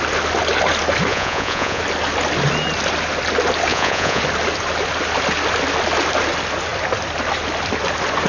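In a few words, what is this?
ocean waves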